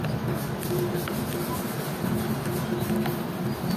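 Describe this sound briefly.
Scattered light clicks and ticks of a screwdriver working the screw under the plastic right handlebar switch housing of a Yamaha NMAX scooter, over a steady low background hum.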